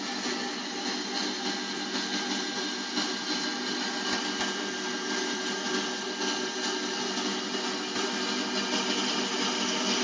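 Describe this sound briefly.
Proxxon MBS 240/E benchtop band saw running steadily, its blade sawing through a solid copper rod kept wet by a trickle of water coolant.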